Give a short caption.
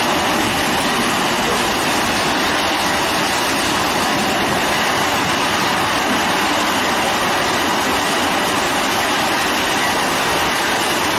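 ZZS SC1680 horizontal hammer mill crusher running steadily, shredding scrap steel paint buckets fed in by conveyor: a loud, continuous, dense noise with no breaks.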